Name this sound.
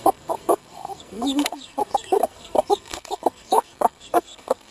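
chicken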